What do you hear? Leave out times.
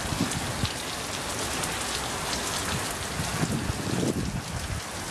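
Thunderstorm downpour: heavy rain falling on gravel and grass, a steady hiss of drops that grows steadily louder.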